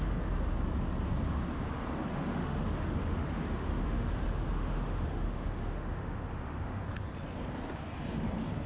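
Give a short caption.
Steady outdoor street noise: a continuous low rumble of road traffic.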